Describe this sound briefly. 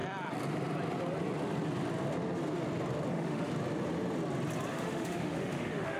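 Several quarter midget race cars' small single-cylinder engines running together, loud and continuous, their pitches rising and falling as the cars circle the oval.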